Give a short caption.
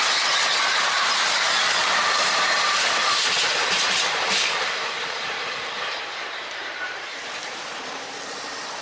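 An electric-hauled freight train of covered wagons rolling past close by: steady wheel and rail noise with a high squealing tone from the wheels. The noise swells early, dips.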